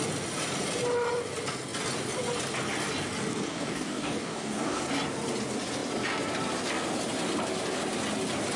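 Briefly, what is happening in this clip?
Wróblewski WK-4 chain manure scraper running: its steel link chain clatters steadily as it drags along the gutter and over its guide wheels.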